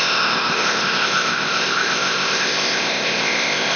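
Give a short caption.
Castel CNC table-type horizontal boring machine running: a loud, steady mechanical noise with several held tones.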